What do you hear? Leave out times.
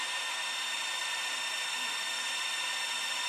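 Three small DC cooling fans under a Peltier cooler running steadily: an even whir with several high, steady whining tones from the spinning blades.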